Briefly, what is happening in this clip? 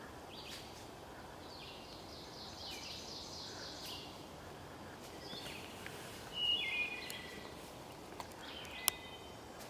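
Several songbirds singing short, repeated phrases on and off over a steady background hiss.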